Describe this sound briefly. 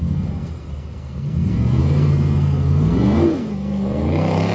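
Pickup truck engine revving hard under load in a mud pit.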